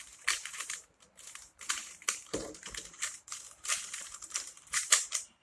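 Rubik's cube layers being twisted by hand, an irregular run of sharp plastic clicks and clacks, about a dozen, as the right-hand algorithm (R, U, R prime, U prime) is turned out.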